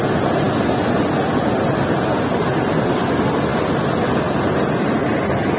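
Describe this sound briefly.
River water rushing and churning past stone bridge piers in a steady, unbroken rush.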